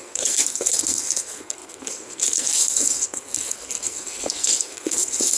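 Footsteps crunching and rustling through dry leaf litter and undergrowth on a forest trail, in irregular bursts with short lulls between them.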